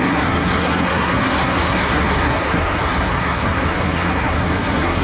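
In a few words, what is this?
traffic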